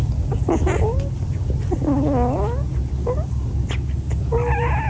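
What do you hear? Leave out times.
Newborn puppies whining and squeaking.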